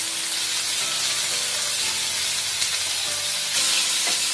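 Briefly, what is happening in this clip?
Hot oil sizzling steadily in a frying pan with potato wedges, tomato and whole spices.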